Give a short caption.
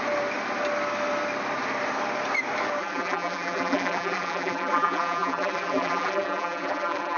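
John Deere tractor engine running steadily under load while pulling a disc harrow through dry tilled soil, heard close up from the tractor, with a steady whining tone over the engine.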